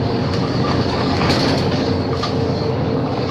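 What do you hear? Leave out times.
Interior of a Mercedes-Benz O 530 Citaro city bus under way: the drivetrain runs with a steady whine over a dense rumble of the tyres on cobblestones, with many small rattles from the bodywork.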